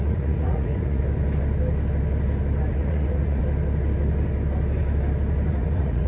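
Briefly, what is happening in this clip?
City bus engine idling, heard from inside the passenger cabin.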